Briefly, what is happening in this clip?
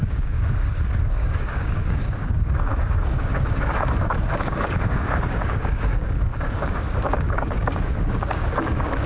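Heavy wind rumble on the microphone with a vehicle engine running beneath it.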